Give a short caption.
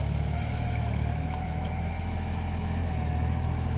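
Sonalika 20 hp mini tractor's diesel engine running steadily under load while it pulls a rotavator through the soil, with a higher whine over the engine note.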